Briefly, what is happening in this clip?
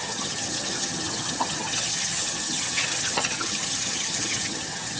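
Kitchen tap running full, its stream splashing over a ceramic mug and into a stainless steel sink.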